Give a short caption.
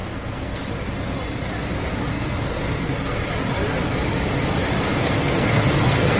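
Alco RSD-39 diesel locomotive passing close by, its diesel engine and rumble growing louder as it comes alongside.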